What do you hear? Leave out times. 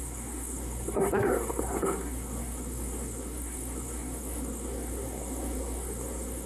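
Rifle shots from a staged firefight on an old film soundtrack.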